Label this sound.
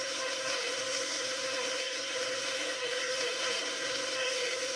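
rotary tool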